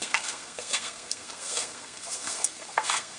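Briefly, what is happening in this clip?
Macaroni in ketchup sauce sizzling softly in a hot frying pan while it is scraped out onto a plate with wooden chopsticks.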